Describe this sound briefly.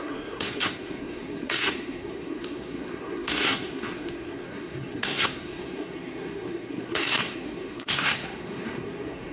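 Stick (arc) welding on a steel frame.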